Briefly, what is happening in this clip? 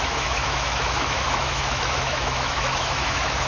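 Creek water running steadily, an even rush with no breaks, with a faint low rumble beneath it.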